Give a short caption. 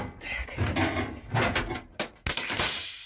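Carriage toilet being flushed.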